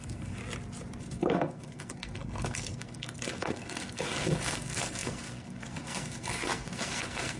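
Plastic shrink-wrap on a DVD box set being slit with a small pointed tool and pulled off, crinkling and tearing, with one short thump about a second in.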